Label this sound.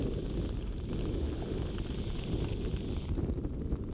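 wind noise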